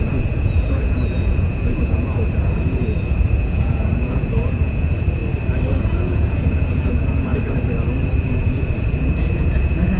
Cl., Medellín, Belén, Medellín, Antioquia, Colombia - Parque Los Alpes
Toma de audio / Paisaje sonoro del parque Los Alpes grabada con la grabadora Zoom H6 y el micrófono XY a 120° de apertura en horas de la noche. Se pueden escuchar algunas personas hablando, los sonidos de la naturaleza de manera tenue, la música de un parlante que se encontraba a unos metros del punto de grabación y el silbido de una persona llamando a su perro en algunas ocasiones.
Sonido tónico: Naturaleza y personas hablando
Señal sonora: Silbido
5 September 2022